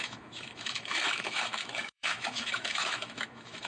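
Foil wrapper of a Panini Elite football card pack being torn open and crinkled by hand: a run of crackling and tearing with many small sharp crinkles. It breaks off for an instant about halfway through.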